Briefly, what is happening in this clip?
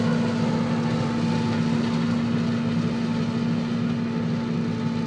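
John Deere compact tractor running steadily under load, driving a Vogel-Noot MasterCut TK 180 flail mulcher through tall grass.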